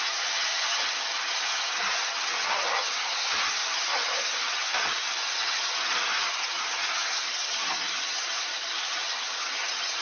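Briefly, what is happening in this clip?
Chicken, sliced onion and holy basil sizzling in a hot cast-iron skillet as they are stirred: a steady frying hiss with a few light clicks of the utensil against the pan.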